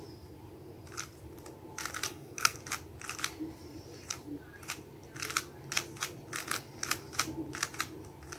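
A 3x3 Rubik's cube being turned by hand: its plastic layers click and clack in quick, irregular runs of turns, starting about a second in. Faint, over a low steady room hum.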